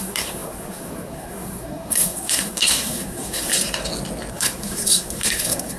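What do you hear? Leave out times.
Sheet of origami colour paper being folded and creased by hand on a hard tabletop: short, irregular crackles and rustles as the paper is bent and the folds are pressed flat.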